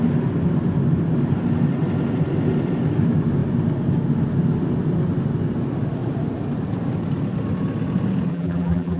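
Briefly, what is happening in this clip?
Steady low engine and road noise of a car driving slowly in traffic, heard from inside the cabin.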